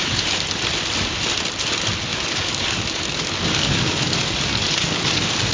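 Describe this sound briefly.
Heavy rain pelting a car's roof and windshield, heard from inside the cabin: a loud, steady, dense hiss with a low rumble swelling underneath at times.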